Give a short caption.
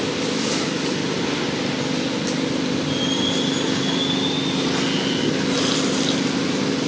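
Steady running hum of an engine, holding one low tone.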